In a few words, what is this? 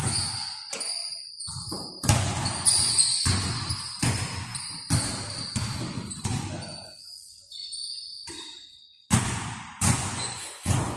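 basketball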